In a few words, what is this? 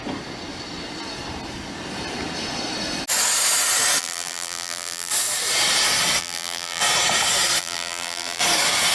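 steam locomotive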